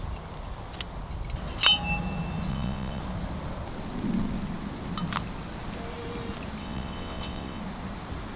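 A steady low rumble of wind on the microphone, with one sharp metallic clink of the steel billy can about one and a half seconds in and a fainter click a few seconds later.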